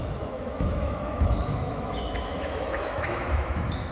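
Basketball bouncing on an indoor court, a dull thud every half second to a second, with short high squeaks in between.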